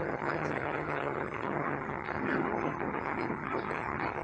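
Heavy rain and hail coming down, a dense, steady patter of countless small impacts on the ground and surrounding objects.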